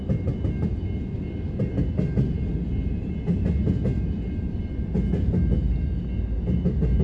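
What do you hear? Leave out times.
Grain hopper wagons of a diesel-hauled freight train rolling past a level crossing: a steady low rumble with frequent clicks of wheels over the rail joints. Over it the crossing's warning bell rings on in a steady high tone.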